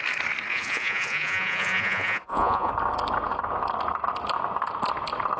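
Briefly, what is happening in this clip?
Glass marbles rolling and clattering down grooved wooden marble-run tracks and plastic curves: a dense rattle of small clicks as they knock against the track and each other.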